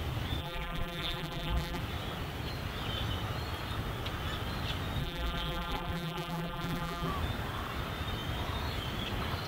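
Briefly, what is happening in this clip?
A large flock of white birds calling faintly, many short high calls overlapping, over a low steady rumble.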